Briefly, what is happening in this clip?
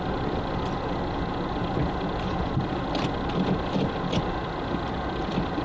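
BNSF manifest freight train's cars rolling past a grade crossing, a steady rolling noise heard from inside a waiting car.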